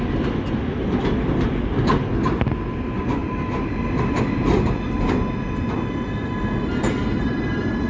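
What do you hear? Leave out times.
R188 subway train pulling into an elevated station over steel track. It runs with a steady rumble, and the clicks of wheels over rail joints come more often as it nears.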